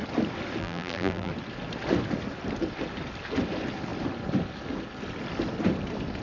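Wind buffeting the microphone, with small waves slapping irregularly against the hull of a small center-console boat.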